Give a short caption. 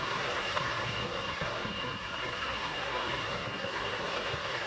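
Suzuki XL7's 3.6-litre V6 idling steadily, with a thin high whine held over it.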